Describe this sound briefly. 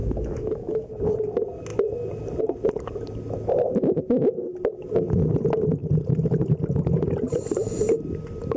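Muffled underwater noise heard through a camera housing: a dense low rumble with scattered clicks and knocks from handling.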